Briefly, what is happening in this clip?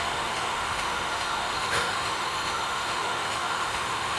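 Powered grease gun running steadily with a high whine, pumping grease into a sway bar link's grease fitting to fill the link's tube.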